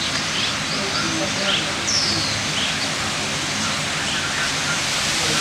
Japan, Shiga, Otsu, Sakamoto, 梅林こども遊園地 - 202006221826 Bairin Childrens Playground
Title: 202006221826 Bairin Children's Playground
Date: 202006221826
Recorder: Sound Devices MixPre-6 mk1
Microphone: Davinci Head mk2
Technique: Binaural Stereo
Location: Sakamoto, Shiga, Japan
GPS: 35.075577, 135.870929
Content: wind, park, summer, 2020, japan, cars, birds, binaural, HRTF, sakamoto, otsu, shiga, bairin, playground
滋賀県, 日本 (Japan), 22 June 2020